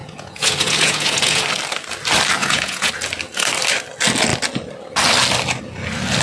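Foil-lined packet and plastic mailer packaging crinkling and rustling as they are handled and cut open with scissors, with irregular sharp crackles.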